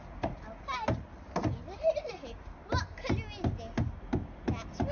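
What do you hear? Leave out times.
A young girl's voice chattering and exclaiming, with a run of short sharp taps and knocks between her words.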